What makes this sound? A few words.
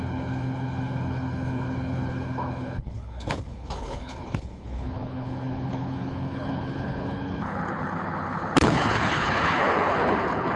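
howitzer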